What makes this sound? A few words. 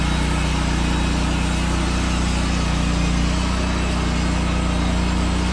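sawmill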